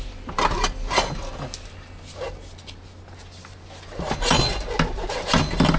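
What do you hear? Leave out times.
Irregular metallic clanks and knocks as the Ferrari 458's stock rear muffler section is worked free and lifted out.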